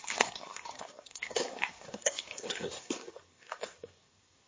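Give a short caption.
A pit bull licking and chewing raw meat right at the microphone: wet smacking, slurping and lip-licking in irregular runs, with short pauses.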